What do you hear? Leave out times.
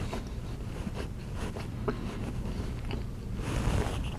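Close-miked mouth sounds of a man biting and chewing food, picked up by a lapel microphone on his shirt: many small scattered clicks.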